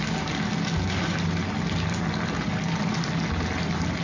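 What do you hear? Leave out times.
Vegetable sauce simmering in a pot: a steady sizzling, crackling hiss.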